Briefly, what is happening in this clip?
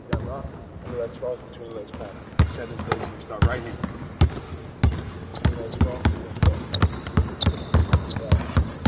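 Basketballs dribbled hard on a hardwood court.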